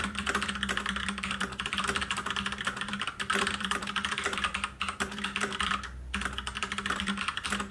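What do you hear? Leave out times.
Continuous fast typing on a mechanical keyboard with brown tactile switches.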